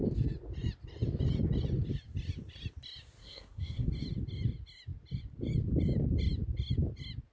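A bird calling over and over, about three short calls a second, stopping about seven seconds in, with wind gusting on the microphone.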